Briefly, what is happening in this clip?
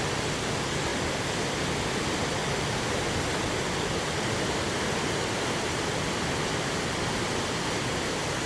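Whitewater rushing through a concrete canoe slalom channel: a steady, unbroken rushing of rapids.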